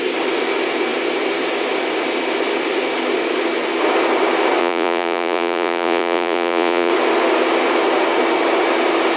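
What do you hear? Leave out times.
JNR 115 series electric train moving at low speed.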